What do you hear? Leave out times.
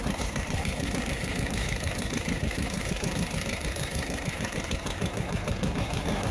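1960 John Deere 730 LP tractor's two-cylinder propane engine running steadily with an even, fast beat, turning a flat belt to a Prony brake.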